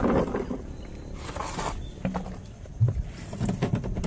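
Handling noise: a louder clatter right at the start, a short rustle about one and a half seconds in, then scattered light knocks and taps.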